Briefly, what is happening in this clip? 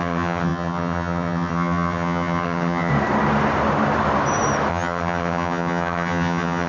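Steady low engine drone holding a few fixed pitches, under a noisy hiss, with a few short clicks.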